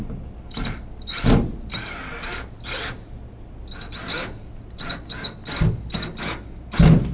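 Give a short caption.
Yellow DeWalt cordless drill run in short bursts against a drywall wall over a wood stud, its motor whining with each squeeze of the trigger.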